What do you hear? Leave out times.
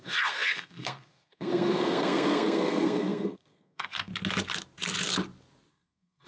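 Small metal magnetic balls clicking and snapping together as they are handled and pressed into place, with stretches of rattling and rubbing between the clicks.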